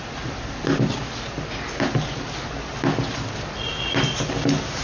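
Whole wheat bread dough being kneaded by hand in a stainless steel bowl: short dull knocks about once a second as the dough is pushed down against the bowl.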